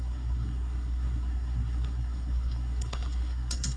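Computer keyboard typing: a few quick keystrokes about three seconds in, over a steady low hum.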